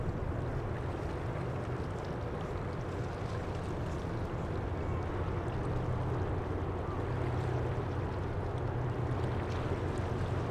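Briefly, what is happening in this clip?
A large ship's engines droning steadily as it passes.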